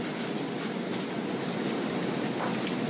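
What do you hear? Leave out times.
Hail falling on a wooden deck: a steady, dense patter of small hits with a few sharper clicks.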